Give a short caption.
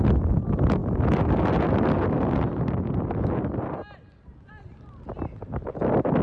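Wind buffeting the microphone, loud and gusty.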